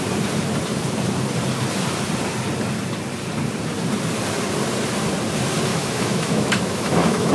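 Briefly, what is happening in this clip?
Gale-force wind and breaking seas heard from inside a sailing yacht's enclosed pilothouse in 30–50 knot conditions.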